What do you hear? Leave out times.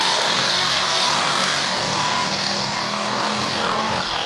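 Several racing lawn mower engines running hard at once, their pitch rising and falling as they lap a dirt oval.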